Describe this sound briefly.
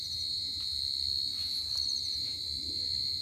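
Crickets calling at night: a steady high trill throughout.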